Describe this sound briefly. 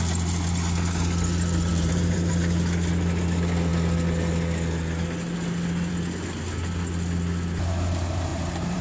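Kubota tracked combine harvester running steadily while it harvests rice: a continuous diesel engine drone with the machine's working noise.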